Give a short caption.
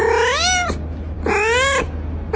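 Domestic cats meowing in a string of separate recordings. First comes a run of short, high meows with gaps between them.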